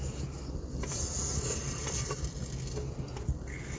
Sound effects > Other mechanisms, engines, machines
MECHMisc-Samsung Galaxy Smartphone, MCU Car Jack, Raise, Lower Nicholas Judy TDC
A car jack raising, then lower.
car, foley, jack, lower, Phone-recording, raise